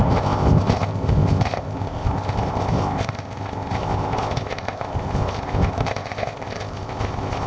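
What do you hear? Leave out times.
Wind rushing over a bicycle-mounted action camera's microphone, with road rumble and crackling rattles from riding at speed in a road-race bunch. The noise drops briefly a few times.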